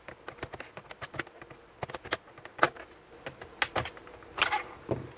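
Dell Inspiron laptop keyboard being pried out of its plastic frame with a pry tool: a run of irregular plastic clicks and snaps as the tool works along the edge, the keys are pressed and the retaining clips let go, with the strongest snaps about two and a half and four and a half seconds in.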